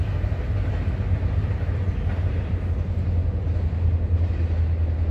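Steady low rumble of wind buffeting the microphone, with an even noisy hiss over it and no distinct events.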